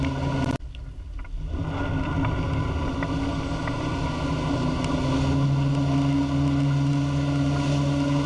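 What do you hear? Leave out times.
Wake-surf boat's inboard engine running steadily at surfing speed, a constant droning hum over the rush of the boat's wake.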